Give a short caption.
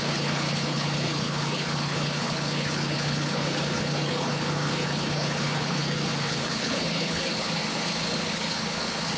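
Engine of a Hud-Son Oscar 36 portable bandsaw mill running steadily while the band blade saws a soft maple log.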